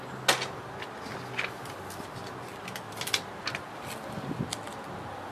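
A low, steady background hum with scattered sharp clicks and taps, the loudest click about half a second in.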